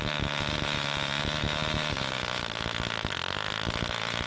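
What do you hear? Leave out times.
Small single-cylinder model airplane diesel engine running on a test stand with a loud, high buzzing note.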